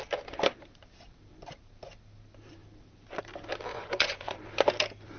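Scattered handling noises from unpacking a large-scale model locomotive: short rustles and light knocks of plastic wrap and foam packing, bunched near the start and again in the second half with a quiet gap between, over a faint steady hum.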